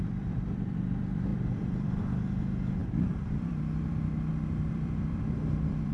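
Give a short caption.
2019 KTM 790 Duke's parallel-twin engine through an aftermarket Mivv Delta exhaust, running at a steady cruise, heard from inside the rider's helmet with wind rush.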